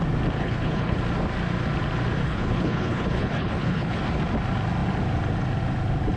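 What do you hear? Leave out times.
Ski-Doo Expedition SE snowmobile engine running steadily at cruising speed as the sled travels along a snowy trail.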